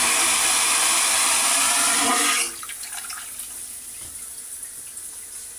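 A cruise ship's vacuum toilet flushing: a click, then a loud whoosh of air and water for about three seconds that stops sharply, followed by a quieter hiss.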